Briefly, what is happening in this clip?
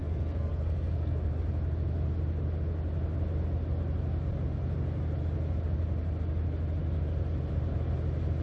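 A Japan Coast Guard patrol vessel's engine machinery running: a steady low drone that holds even throughout.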